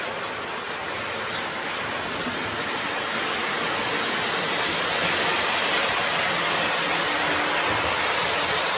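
Lionel Hogwarts Express O-gauge model train running on three-rail track: a steady rushing rumble of wheels and motor that grows a little louder as the train comes near.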